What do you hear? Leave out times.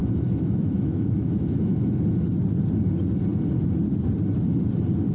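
Jet airliner cabin noise heard from a window seat over the wing during the climb after takeoff: a loud, steady, deep rush of engine and airflow.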